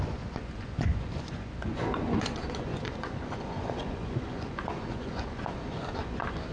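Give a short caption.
Whittling knife paring basswood: a dozen or so faint, short, crisp cuts and snicks at irregular intervals.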